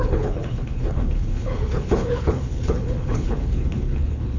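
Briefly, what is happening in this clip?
Streetcar running on rail, a steady low rumble with occasional knocks from the wheels.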